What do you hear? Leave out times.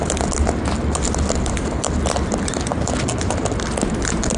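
Sulphur-crested cockatoo cracking sunflower seeds in its beak: a run of irregular sharp cracks and clicks as it husks and munches.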